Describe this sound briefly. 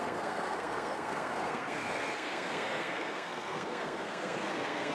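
Propane roofing torch burning with a steady loud roar while heating torch-on bitumen felt, the tone of the rush sweeping up and down now and then.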